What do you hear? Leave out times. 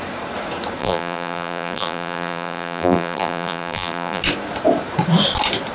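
Plastic spudger clicking and tapping against a smartphone's logic board as it pries up and pops off the flex-cable connectors: about a dozen sharp, irregular clicks.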